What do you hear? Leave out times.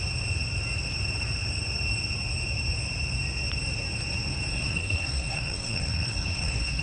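Steady insect chorus, a thin unbroken high whine, over a constant low rumble.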